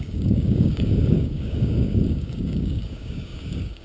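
Wheels of a dog-drawn mushing rig rolling over a rough road surface: a low, uneven rumble that dies down near the end.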